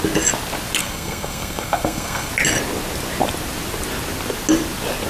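Close-miked eating of instant noodles: quiet chewing and mouth sounds, broken by about four short, sharp clicks.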